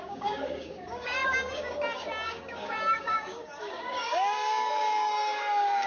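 A group of children and adults chattering and shouting excitedly. About four seconds in, one high voice breaks into a long, held, high-pitched shout that sags slightly in pitch at the end.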